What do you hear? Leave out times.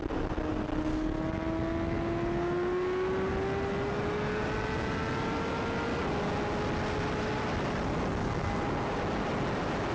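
Sport motorcycle engine heard from the rider's seat.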